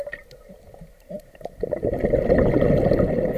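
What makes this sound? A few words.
scuba bubbles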